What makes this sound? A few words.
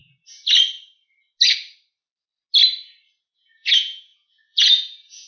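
budgie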